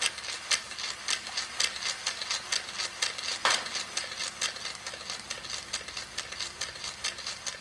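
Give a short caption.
Model three-cylinder compressed-air radial engine running, a rapid, even train of air puffs and light mechanical clatter. It grows gradually quieter.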